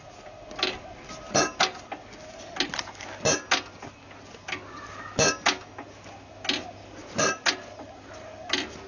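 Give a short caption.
Freshly cleaned diesel fuel injector of a Lister CS stationary engine popping as the engine is turned over by hand.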